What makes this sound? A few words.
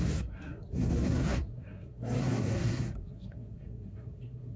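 breath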